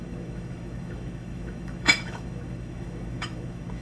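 Low steady room hum with a single sharp clink about halfway through, a ceramic pitcher knocking against a glass mug during a pour of hot water, and a fainter tap near the end.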